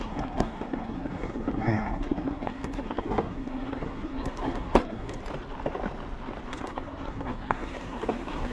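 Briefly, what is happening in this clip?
Orbea Wild FS mountain bike rolling over a rocky gravel trail: steady tyre crunch and rumble, with frequent sharp clicks and rattles from the bike over the rocks.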